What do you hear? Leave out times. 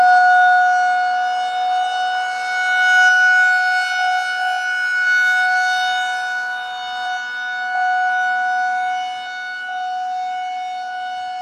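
Federal Signal 2001-130 outdoor warning siren sounding one steady tone for a tornado drill. As its horn rotates, the sound swells and fades.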